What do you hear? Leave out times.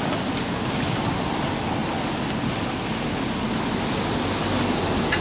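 Steady rain falling, an even hiss.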